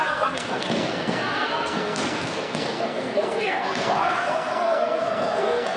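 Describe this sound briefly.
Echoing din of a youth indoor football game in a sports hall: children shouting and calling, with the ball being kicked and thudding off the floor and side boards.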